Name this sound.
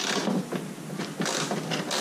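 ratchet screwdriver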